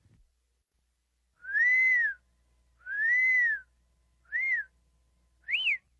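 Four high whistled tones, each rising and then falling in pitch: two long ones, then two short ones, the last climbing highest.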